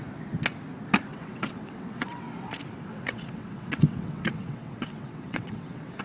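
Footsteps of Air Trekkers spring-loaded jumping stilts walking on a hard court surface: a short sharp click with each step, about two a second.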